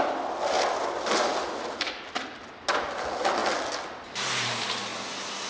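Skateboard wheels rolling on rough concrete, with sharp clacks and knocks of the board against the ground. About four seconds in, a steadier noise with a low hum takes over.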